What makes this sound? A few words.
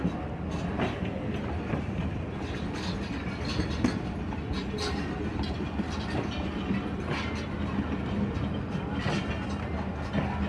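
passenger train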